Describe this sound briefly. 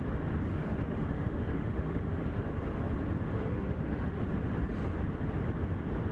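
Airbus A380-800 cabin noise on final approach: a steady rush of airflow and engines.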